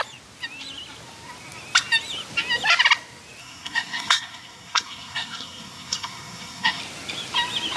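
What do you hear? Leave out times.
Domestic turkey calling.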